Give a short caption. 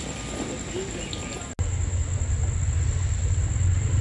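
Station platform sounds with faint voices.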